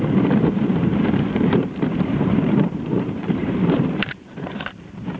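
Clothing rubbing and rustling against the camera's microphone, with wind noise. The rubbing eases off for a moment about four seconds in.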